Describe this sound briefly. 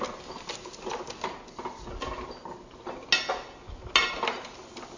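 Antique platen printing press running: a steady metallic clatter of clicks and clinks from its rollers, linkages and platen.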